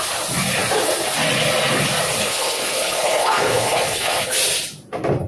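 Kitchen tap running water over raw chicken in a steel bowl as it is washed. The flow is steady, with a brief louder burst about three seconds in, and the tap is shut off about four and a half seconds in.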